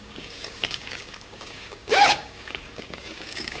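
The metal zipper of a canvas cosmetic pouch is pulled open in one quick stroke of about half a second, midway through. A few faint handling sounds of the fabric come before it.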